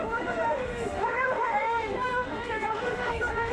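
Several voices chattering and talking over one another, a steady babble with no single clear speaker.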